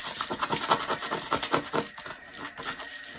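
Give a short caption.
Rapid repeated scratching and rubbing of a thin wooden stick and a small hand-held block across the surface of a printed picture board.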